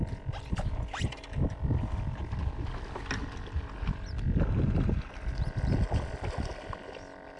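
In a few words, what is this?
wind noise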